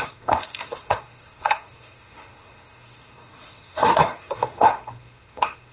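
Irregular taps, clicks and knocks of green bell peppers and utensils being handled at a kitchen counter, by a wooden cutting board and a plastic vegetable chopper, with a louder cluster of knocks about three and a half seconds in.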